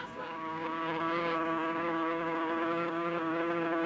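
A steady buzzing tone held at one pitch, with many even overtones and no wavering, comes in just after the last chanted word and cuts off suddenly at the end.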